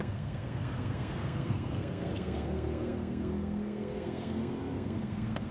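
Low, steady rumble of road traffic, with one engine rising and then falling in pitch in the middle, as a vehicle passes; a few light clicks over it.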